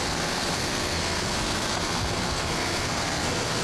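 Steady outdoor background noise with faint insect chirping, and one soft low thump a little past two seconds in.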